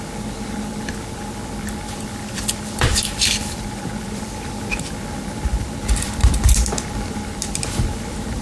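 Victorinox Ranger Swiss Army knife being handled: scattered clicks and light rubbing as its tools are moved, in a few short clusters.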